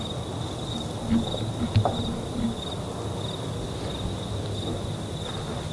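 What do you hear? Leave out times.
Crickets chirping in a steady, even high trill over a low outdoor rumble.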